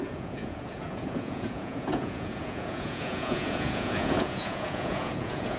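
Slow-moving train of a passenger coach and a small diesel shunting locomotive rolling past: the wheels rumble and click over the track. From about two and a half seconds in there is a high wheel squeal on the rails.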